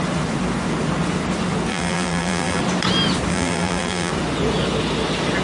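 A golf wedge strikes the ball on a chip shot: one sharp, clean click about two and a half seconds in. The ball was sitting up on paspalum grass. A brief high chirp follows just after, over a low steady background hum.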